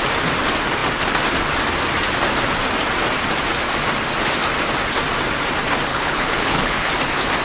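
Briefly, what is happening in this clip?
Rain falling on a moving car, heard from inside the cabin.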